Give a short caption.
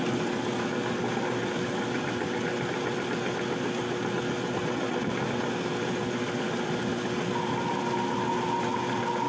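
Small benchtop metal lathe running steadily with a constant motor and gear hum while steel is turned to a taper.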